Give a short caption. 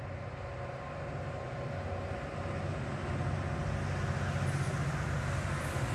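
Freight train passing close by.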